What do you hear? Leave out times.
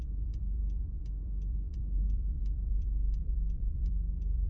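Car driving, with a steady low rumble from the engine and tyres.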